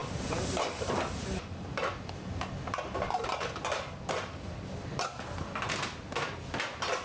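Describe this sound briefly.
Bakery kitchen work: irregular clinks and knocks of utensils, trays and dishes.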